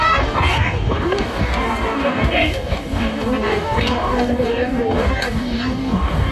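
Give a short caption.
Several people talking and calling out at once during a junior field hockey match, over a steady low outdoor rumble.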